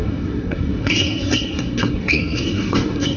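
Tennis ball being served and rallied on a hard court: a string of sharp pops from racket strikes and bounces, the loudest about two and a half seconds in. Short high squeaks of shoes on the court come between the hits.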